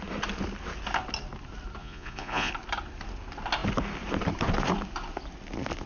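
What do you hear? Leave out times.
Scattered metallic clinks and knocks of a wrench working the rear axle and chain adjusters of a Harley-Davidson motorcycle while its drive chain is tightened.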